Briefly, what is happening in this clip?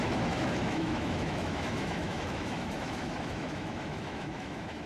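A Stanier 8F 2-8-0 steam locomotive rolls past hauling a rake of goods wagons, and the rumble and clatter of the wagons over the rails slowly fades away.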